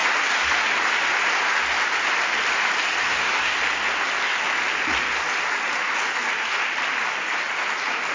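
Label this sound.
audience applause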